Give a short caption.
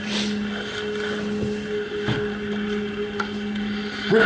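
Audio of a TV episode playing in a room: a steady low hum with a few faint clicks.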